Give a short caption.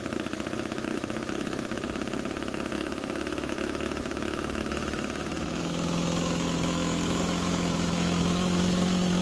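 Saito FA-120S four-stroke glow engine turning a propeller on a test stand, freshly rebuilt with new ball bearings and on its first run.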